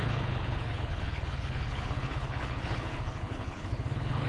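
A vehicle engine running steadily, loud and close, with a fast, even low pulsing.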